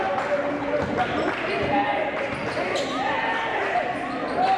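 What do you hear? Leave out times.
Basketball game on a hardwood gym floor: the ball being dribbled, with short sneaker squeaks and players' and spectators' voices echoing in the gym.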